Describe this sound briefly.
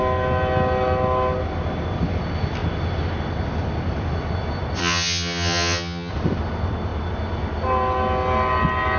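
Distant diesel passenger locomotive (Amtrak P40DC) sounding its multi-note air horn in the grade-crossing pattern as it approaches.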